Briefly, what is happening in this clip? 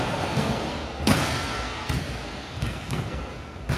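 Balls bouncing and thudding on a hard hall floor in quick, irregular succession.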